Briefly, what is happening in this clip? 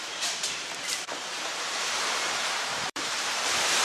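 Small sea waves washing over a shingle beach, with sharp clicks of pebbles.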